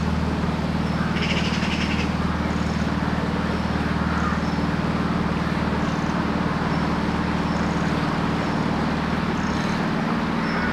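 Small outboard motor running steadily, pushing a fibreglass cruiser along a canal, while birds call now and then over it, with a few curving calls near the end.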